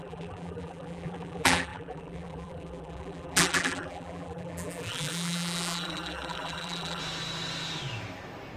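Two sharp knocks about two seconds apart as the toilet lid is banged shut in an M8 rail car restroom. Then the sink faucet runs for about three seconds with a steady hum and a thin whine over the water, stopping near the end.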